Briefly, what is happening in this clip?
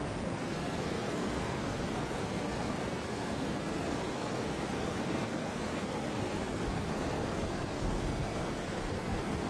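Whitewater rapids of a mountain river rushing over boulders: a loud, steady, unbroken rush of water.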